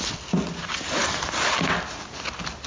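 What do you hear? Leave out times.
Close-up rustling and crinkling as a paper notebook and a plastic mesh zip pouch are handled, in spells, with a few soft knocks against a wooden ledge.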